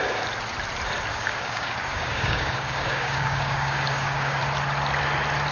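Steady rush of a flowing stream, with a low steady hum coming in about two seconds in.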